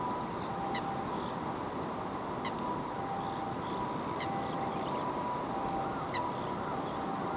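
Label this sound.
duck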